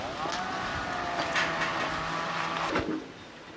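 A farm animal's single long call, lasting about three seconds and starting under half a second in. A couple of knife cuts on a wooden cutting board sound over it.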